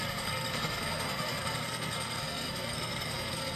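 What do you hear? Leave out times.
Atlas 618 6-inch lathe running with its spindle turning.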